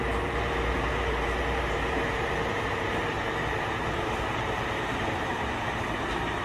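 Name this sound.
train horn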